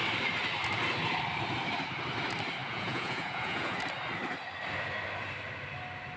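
Passenger train coaches running past on the rails: a steady wheel-and-rail rumble with a high ringing tone that slowly falls in pitch, fading as the train draws away.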